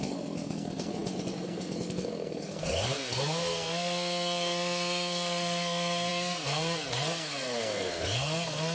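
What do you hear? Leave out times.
Husqvarna 3120 XP two-stroke chainsaw cutting into a large tree trunk. Its engine note drops and thickens under load during the cuts.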